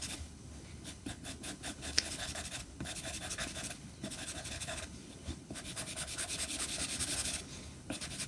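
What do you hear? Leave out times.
Pastel pencil scratching faintly on paper while a cat's fur is shaded, in runs of quick back-and-forth strokes with short pauses between them.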